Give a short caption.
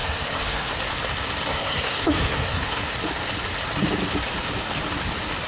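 Steady, even hiss of outdoor ambience by a still pond.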